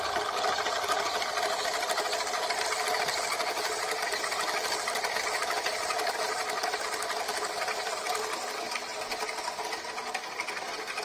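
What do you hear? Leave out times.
Homebuilt Searl SEG machine replica running: three magnetic rollers roll around the ring, driven by reed-switched pulse coils, with a steady rapid mechanical whirring clatter. It is surging and grows gradually quieter.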